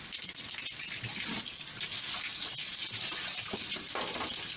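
Faucet running a steady stream of hot water, splashing into a mug and the sink below.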